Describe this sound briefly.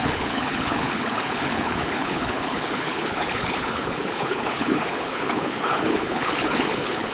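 Shallow rocky stream running steadily over stones.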